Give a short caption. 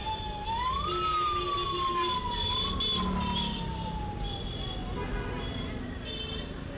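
A siren wailing with its pitch gliding: it jumps up quickly.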